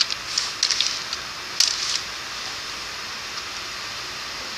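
Computer keyboard keystrokes, about half a dozen separate clicks in the first two seconds with the loudest about two seconds in, then a faint steady hiss. The keys are editing and entering a terminal command.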